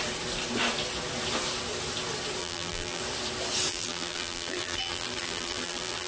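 Fish and fries frying in hot oil on the stovetop, a steady sizzle and bubbling, with a few light clicks and clinks as a bottle is handled and poured into a small glass.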